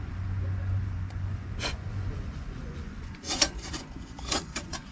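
Small metal clicks and rubbing from handling a Captain Stag oil lantern just after it is lit: the wick knob is turned and the frame around the glass globe is worked, giving a few separate clicks.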